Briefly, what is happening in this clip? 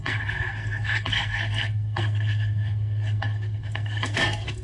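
Metal knitting needles clicking and scraping against each other as stitches are worked.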